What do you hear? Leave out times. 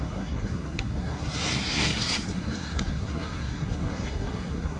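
Spinning fishing reel cranked in a short spurt while jigging for squid.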